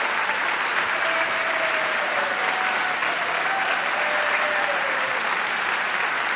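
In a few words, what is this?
applause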